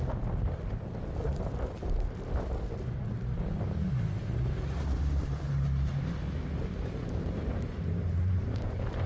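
Wind buffeting the microphone over a Nissan R50 Pathfinder's V6 engine, running at low revs as the SUV drives slowly across a snowy lot.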